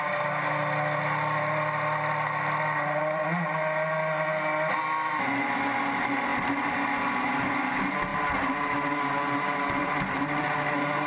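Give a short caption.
RC speed boat's motor running steadily at close range, heard from a camera mounted on the boat's deck.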